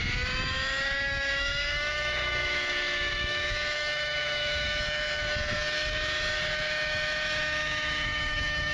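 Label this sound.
RC helicopter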